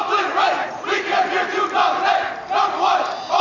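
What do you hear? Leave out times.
An armed drill team chanting and shouting in unison in a steady rhythm.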